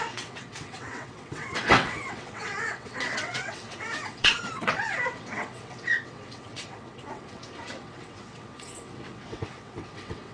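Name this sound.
puppy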